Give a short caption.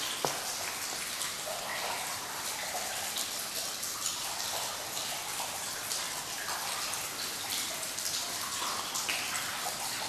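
Water dripping and pattering from the ceiling of an old stone railway tunnel, many drops at once like rain indoors, with a few louder splats or knocks among them.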